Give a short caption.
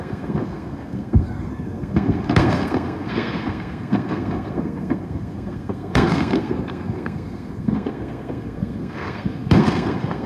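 Fireworks going off around the neighbourhood.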